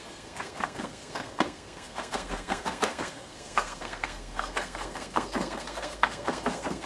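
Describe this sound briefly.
Painting tools dabbing and tapping at acrylic paint: quick, irregular soft taps in clusters.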